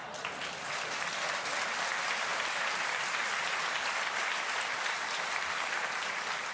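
Theatre audience applauding a joke, many hands clapping together; the clapping swells about half a second in and then holds steady.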